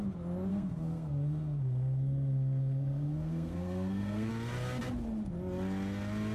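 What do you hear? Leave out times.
Nissan Silvia S15 drift car's SR20DET engine heard from inside the cabin, loud, revving up through the gears as it is driven hard.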